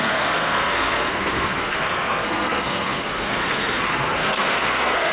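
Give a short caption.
Ice rink ambience during hockey practice: a steady echoing wash of skates scraping the ice and distant voices.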